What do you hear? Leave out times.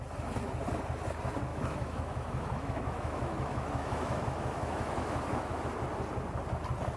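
Shallow surf washing and splashing around the feet, with wind on the microphone, over a steady low, evenly pulsing throb like an idling boat engine.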